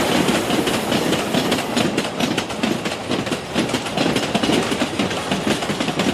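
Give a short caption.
HOe-scale model train running along its track, with rapid, irregular clicking of the wheels over the rail joints.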